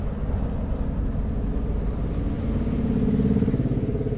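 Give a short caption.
A pair of Class 37 diesel locomotives running.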